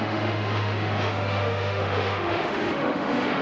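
Bombardier Dash 8-400 turboprop airliner climbing out at takeoff power, its two turboprop engines and propellers making a loud, steady low propeller hum over a wide rushing noise. The low hum weakens about two and a half seconds in as the aircraft climbs away.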